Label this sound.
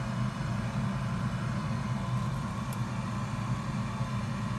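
machine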